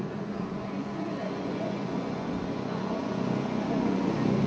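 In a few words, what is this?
vehicle engine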